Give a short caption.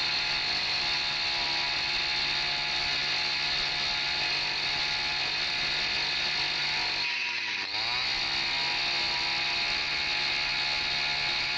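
Small 30cc two-stroke brush cutter engine running after starting.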